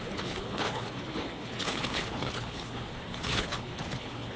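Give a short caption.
Hinged lever cutter (jakdu) chopping crisp fried chicken on a wooden board.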